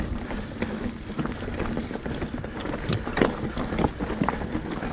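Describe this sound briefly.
Mountain bike riding over a rocky trail.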